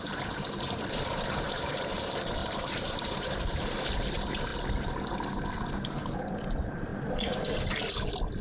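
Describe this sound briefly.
Water poured in a steady gushing stream from a glass jug into a pan of fried beef and spices, about a litre and a quarter added so the meat can simmer until tender.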